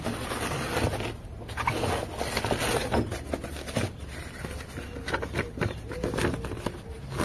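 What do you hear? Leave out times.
Paper rustling and crinkling as instruction leaflets are pulled from a foam-lined carrying case and unfolded.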